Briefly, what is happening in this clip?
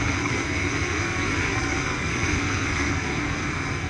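Motorcycle engine running steadily at cruising speed on a dirt road, with wind rushing past.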